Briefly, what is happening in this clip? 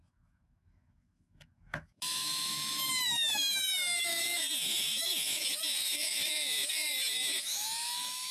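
Handheld rotary tool running at high speed, a small wheel on it grinding rust off the metal switch parts inside an angle grinder's housing.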